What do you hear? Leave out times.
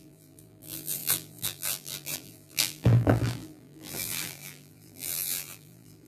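Kitchen knife paring the skin off a raw potato by hand: a run of short, irregular scraping and slicing strokes.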